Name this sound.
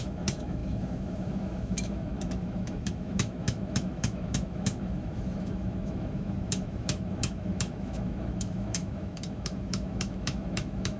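hammer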